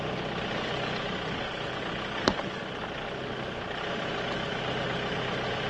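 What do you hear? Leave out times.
Toyota RAV4 running steadily as it drives along a grass field track, a low engine hum under road and tyre noise.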